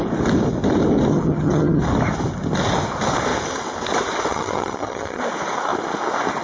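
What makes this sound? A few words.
wind noise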